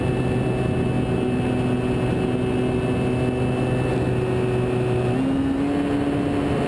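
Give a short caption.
Engine of a radio-controlled scale de Havilland Tiger Moth model running steadily in flight, a constant drone with propeller hum.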